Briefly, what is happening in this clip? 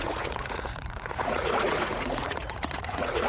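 Water splashing and sloshing in a small model pond in two long stretches.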